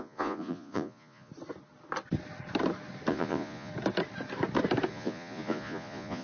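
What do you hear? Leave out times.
Wood-on-wood knocks as a slatted wooden panel is driven together with a wooden mallet and jolted against the workbench to seat the slats in their slotted rails.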